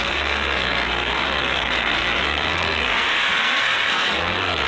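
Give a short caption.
Radio-controlled model Wilga plane heard from on board: a steady rush of wind and motor noise with low buffeting.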